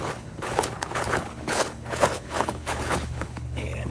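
Footsteps crunching through trampled snow, a steady series of short steps.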